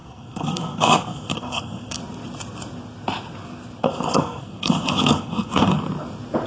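Several clusters of short clicks and scrapes as gingerbread-house pieces are handled, pressed together and set down on a hard countertop, with a plastic icing bag rustling; the loudest cluster comes about five and a half seconds in.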